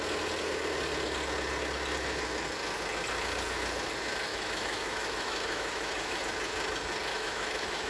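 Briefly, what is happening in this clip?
Heavy diesel engine of construction machinery idling steadily.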